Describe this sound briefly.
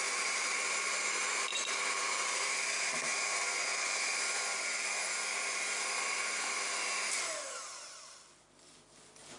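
Electric hand mixer whipping cream in a glass bowl.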